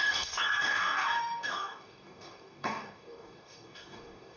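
A metal kitchen utensil is dropped and clatters, with several quick metallic hits that ring on and fade out about two seconds in. A single knock follows about a second later.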